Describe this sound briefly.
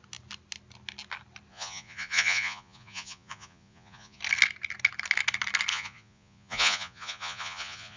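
Hard plastic toy shark clicking and clacking in irregular bursts as it is worked across carpet and snaps up candy-coated M&Ms, with short pauses between the bursts.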